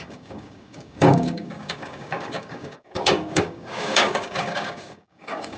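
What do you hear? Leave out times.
Screwdriver working rusty screws out of an old electric heater's casing, with quick scraping clicks, metal taps and knocks as parts and wire connectors are handled.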